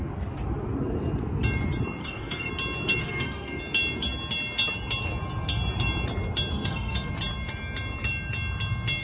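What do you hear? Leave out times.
Railroad crossing signal bells ringing in rapid, even strokes.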